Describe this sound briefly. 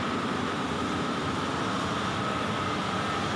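Steady, loud industrial machinery noise: an even rushing din with a constant high-pitched whine running through it, with no impacts.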